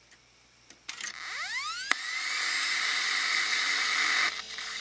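Power Macintosh 7300 switched on: a click about a second in, then its Quantum Fireball hard drive spinning up with a whine that rises steeply over about a second, the motor's switching noise picked up by the Mac's internal speaker. A loud steady hiss follows, then drops back to a quieter hum with a steady tone near the end.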